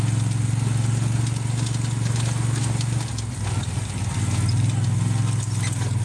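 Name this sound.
vehicle engine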